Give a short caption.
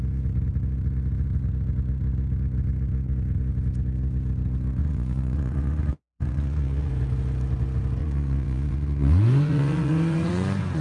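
Snowmobile engine idling steadily.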